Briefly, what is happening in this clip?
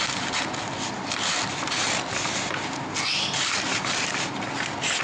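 Pen drawing on black chart paper: the tip scratching and rubbing across the card in short, irregular strokes.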